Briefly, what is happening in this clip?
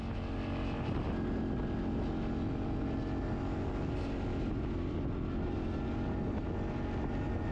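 CFMOTO CForce quad's engine running steadily while riding, its pitch rising and falling as the throttle changes.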